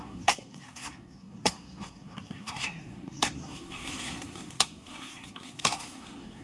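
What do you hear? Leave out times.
Long-handled metal spade chopping into hard clay soil.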